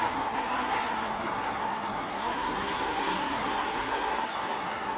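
Steady road traffic noise, with a car going by on the road.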